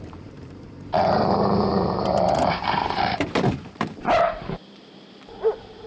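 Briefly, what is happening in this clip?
A dog barking and growling.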